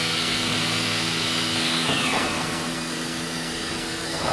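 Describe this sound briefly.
Biesse Rover 35 CNC machining centre running while machining a wooden door-frame piece: a steady machine hum with several fixed tones.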